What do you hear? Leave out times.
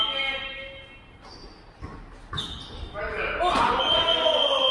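A basketball bouncing and thudding on a wooden gym floor during play, with players' voices calling out through most of it and echoing in a large hall. A few short high squeaks cut in along the way.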